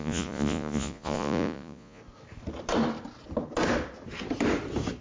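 Plastic rear bumper cover of a Toyota 4Runner being pulled and worked free of its clips: several irregular bursts of plastic knocks, clunks and scraping, the loudest about one and a half seconds in.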